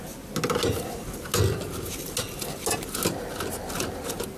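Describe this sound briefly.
Irregular light clicks and taps of a No. 2 Phillips screwdriver turning the lower terminal screws of a variable frequency drive, with a few louder knocks scattered through.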